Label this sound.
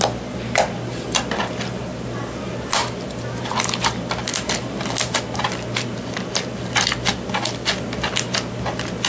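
slime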